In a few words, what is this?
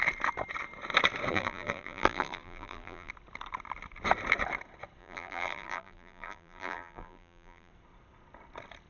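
grass rustling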